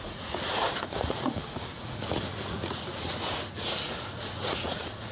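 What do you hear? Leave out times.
Irregular footsteps with rustling and crackling, and scattered sharp clicks.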